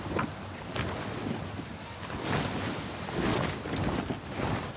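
Steady outdoor rushing noise with a string of short knocks and rustles, the loudest a little after two and a half and three and a half seconds in.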